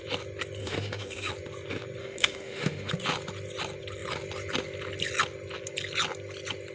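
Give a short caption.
Crisp crunching of refrozen powdery freezer frost.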